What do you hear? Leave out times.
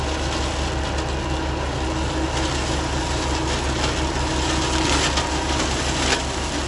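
McConnell boom-arm hedgecutter's spinning flail head shredding the branches of a thick, overgrown hedge: a continuous rush of crackling and splintering wood.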